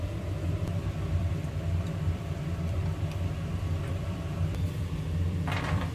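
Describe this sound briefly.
Steady low mechanical hum of kitchen machinery, such as a ventilation fan or motor, running evenly.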